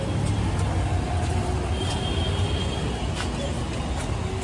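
Steady low rumble of road traffic, with a few faint clicks.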